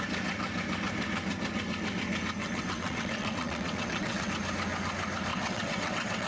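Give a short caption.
Two ALCO WDM3A diesel-electric locomotives working hard under load, their 16-cylinder engines chugging with a fast, rough pulse that grows steadily louder as they approach.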